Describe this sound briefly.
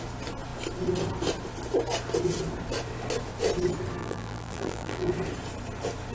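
Kitchen knife sawing around the stem of a bell pepper held in the hand.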